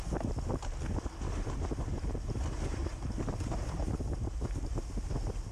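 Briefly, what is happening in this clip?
Wind rushing over the microphone of a camera riding on a moving dog sled, with dense, irregular crackling and scraping from the sled running over the packed snow trail.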